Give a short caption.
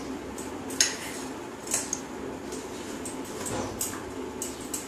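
Cooking oil heating in a non-stick kadai over a gas burner: a steady low hiss with scattered sharp crackles and pops.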